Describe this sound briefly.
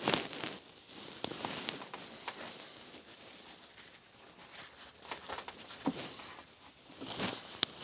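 Paper towel rustling as it wipes around the base of a grinder column being epoxied into its casting, with scattered light knocks and clicks of hands and parts against the metal.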